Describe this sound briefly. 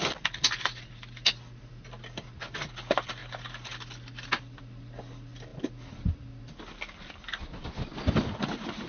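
Hard plastic fishing lures with metal treble hooks clattering and jangling as they are picked out of a pile on a wooden table and set into a plastic tackle case.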